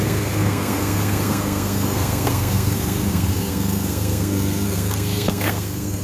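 A machine running steadily with a low, even hum, and a single sharp click a little over five seconds in.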